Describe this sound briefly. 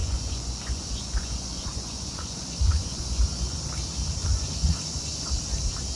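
A steady, high chorus of cicadas singing throughout, with irregular low thumps of footsteps underneath.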